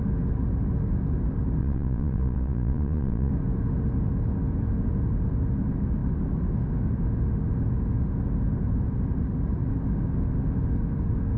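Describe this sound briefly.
Boeing 737 MAX 8 cabin noise: a steady drone of the CFM LEAP-1B jet engines and rushing air, with a few steady humming tones over a deep rumble that never changes.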